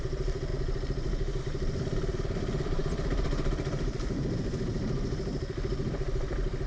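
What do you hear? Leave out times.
Motorcycle engine running at a low, steady pace while the bike rolls down a bumpy dirt trail.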